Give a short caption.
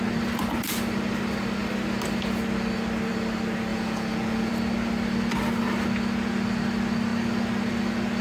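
A handful of sharp plastic clicks and knocks as an OXX Coffeeboxx single-cup coffee maker is handled, its K-cup holder opened and a pod set in place, over a steady low hum.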